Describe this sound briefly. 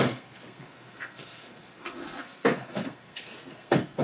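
Handling noise from small objects close to the microphone: several sharp knocks and clatters.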